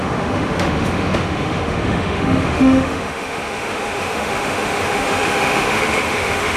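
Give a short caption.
A Class 47 diesel locomotive passing with a train of coaches.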